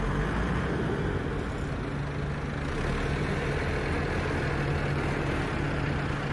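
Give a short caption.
Homemade miniature tractor's motor running steadily with a low hum as it pulls a tined cultivator through loose soil.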